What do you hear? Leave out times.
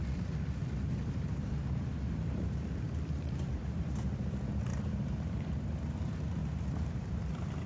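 A procession of Harley-Davidson motorcycles riding past, their V-twin engines running together in a loud, continuous low drone that holds steady with no breaks.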